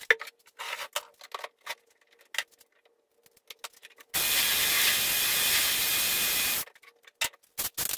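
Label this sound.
cordless drill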